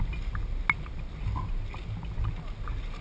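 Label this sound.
footsteps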